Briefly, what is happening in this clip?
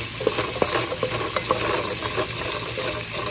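Ground pork, onion, ginger and garlic sizzling in oil in a nonstick pan as they sauté toward golden brown, with a wooden spoon stirring and scraping against the pan in irregular clicks.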